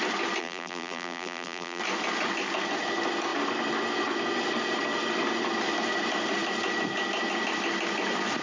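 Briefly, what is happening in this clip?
Electric bakery mixer running steadily, its beater whipping cream in a large aluminium bowl: a constant motor hum with a steady whine over it.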